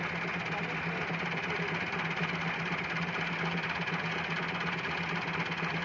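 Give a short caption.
Tractor diesel engines running at a steady speed, an even, continuous hum with diesel clatter and no revving.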